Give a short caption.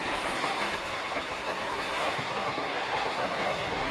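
WDP-4B (EMD GT46PAC) diesel locomotive sounding its air horn in two long blasts.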